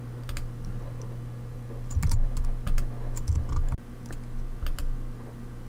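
A few scattered computer keyboard and mouse clicks, faint, over a low steady hum.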